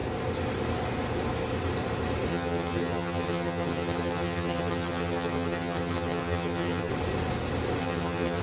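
Drill press running steadily while a small cobalt drill bit cuts a safety-wire hole through the head of a hardened grade 8 bolt.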